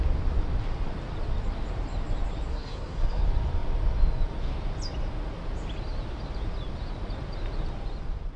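Outdoor harbour ambience: a steady, rough low rumble, with faint scattered bird chirps high above it. It cuts off abruptly near the end.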